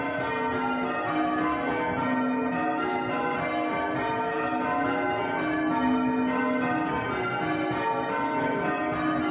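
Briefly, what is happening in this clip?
Ring of six church bells rung full-circle by hand ropes, heard from the ringing chamber below the bells. The bells strike one after another in a steady, even rhythm, each note ringing on under the next.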